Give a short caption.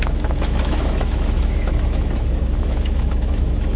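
Steady low hum inside a car's cabin, with a few faint ticks of rain on the car.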